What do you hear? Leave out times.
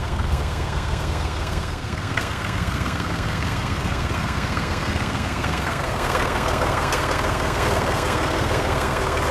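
An engine idling steadily, with canvas tarps dragged and rustled over it at times.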